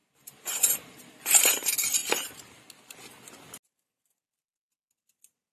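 Small stainless steel miniature kitchenware clinking and clattering as pieces are handled and knocked together for about three seconds, then cutting off suddenly, with two faint clicks afterwards.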